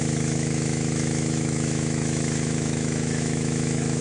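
An engine running steadily at an even speed, with a fast, regular pulse.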